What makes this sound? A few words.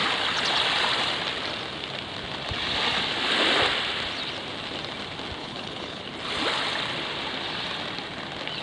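sea waves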